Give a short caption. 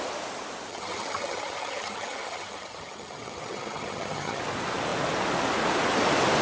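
Sea waves breaking and washing up a sandy beach: three slow surges of surf, each swelling up and falling away again.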